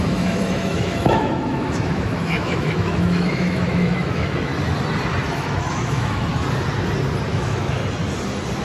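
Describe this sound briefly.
Steady background hubbub of a busy convention hall: indistinct crowd voices over a low, constant drone.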